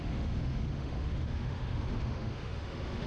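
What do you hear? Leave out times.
Petrol running from a fuel-station pump nozzle into a boat's deck filler: a steady low rumble and hum under a rushing hiss.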